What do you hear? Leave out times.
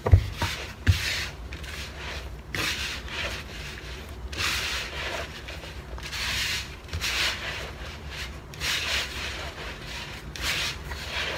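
Hand kneading and squeezing crumbly flour dough in a plastic bowl: repeated soft rubbing, scrunching strokes.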